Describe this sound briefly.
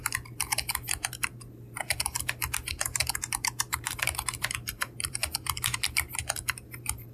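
Steady fast typing on a Keychron K3 75% low-profile keyboard fitted with Keychron low-profile optical brown tactile switches, its case modded with tape and foam: a dense stream of key clicks, broken by a few short pauses.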